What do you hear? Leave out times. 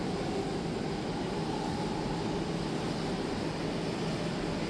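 R188 subway train pulling out of an underground station and running off into the tunnel: a steady loud rumble of wheels on rail.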